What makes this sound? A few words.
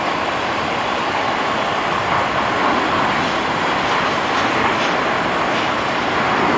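jet engine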